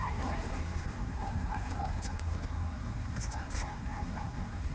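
Ducks and geese calling: short arched honks and quacks in runs of three or four, over a steady low rumble.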